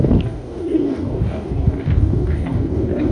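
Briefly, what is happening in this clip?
Indistinct distant voices over an uneven low rumble on the microphone.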